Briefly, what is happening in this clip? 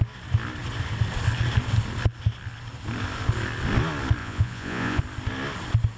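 Motocross bike engine heard from onboard at speed, revving up and down in pitch with the throttle and gear changes, under a heavy low rumble of wind on the microphone.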